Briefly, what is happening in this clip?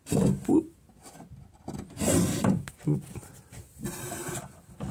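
Hand rubbing and knocking against the wooden shelves of a hidden bookshelf door while feeling for its release, a few short scrapes and taps.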